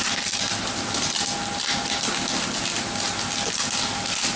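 Foil wrapper of a trading-card pack crinkling as it is torn open by hand, in short, faint, irregular crackles.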